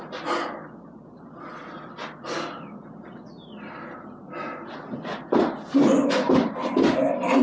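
A man breathing hard and gasping as he recovers between burpees, quietly at first, then louder and choppier with sharp sounds from about halfway through as he starts the next burpee.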